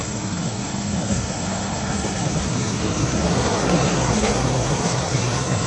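A steady low engine-like drone, growing a little louder with a rushing noise from about halfway.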